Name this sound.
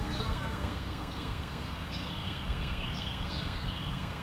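insect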